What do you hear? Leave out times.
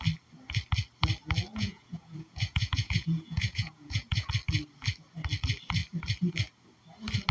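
Fingertips tapping on a phone's touchscreen keyboard while typing: quick, irregular runs of soft taps, broken by short pauses.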